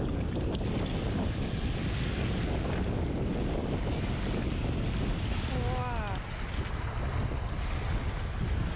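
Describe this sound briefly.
Wind buffeting the microphone over small waves washing in and out across a pebble shore.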